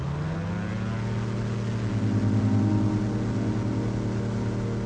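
Rotax four-cylinder engine and propeller of a Sling high-wing light aircraft at full power on the takeoff roll. The pitch rises over about the first second, then holds steady.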